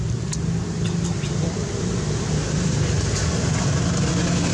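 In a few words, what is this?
ambient rumble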